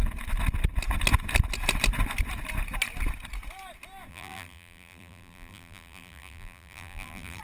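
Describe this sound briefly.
A paintball player running across grass, with footsteps and gear rattling close to a head-mounted camera and many sharp clicks and knocks.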